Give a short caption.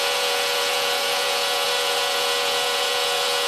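Vertical milling machine cutting a metal block with an end mill. The spindle and cutter give a steady whine over a hiss of cutting.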